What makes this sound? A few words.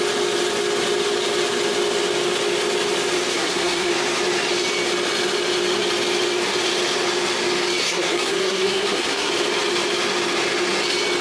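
bandsaw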